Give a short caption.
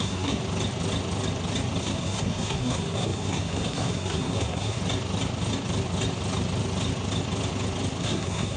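Case 580C backhoe engine running steadily and growing louder as the machine approaches.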